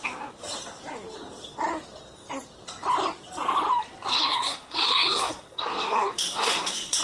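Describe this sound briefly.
Pinscher puppies barking and yipping: about a dozen short, high barks at irregular intervals.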